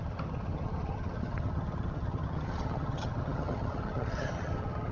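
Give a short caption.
BMW R1250 GS Rallye TE's boxer twin idling steadily while the bike stands in neutral.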